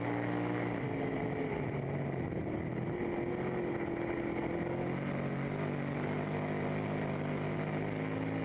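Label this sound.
race car engine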